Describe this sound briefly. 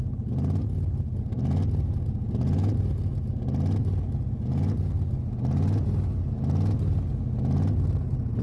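Exhaust of a 1984 Chevrolet pickup truck engine running steadily, heard at the tailpipe, with a slow, regular rise and fall in its note.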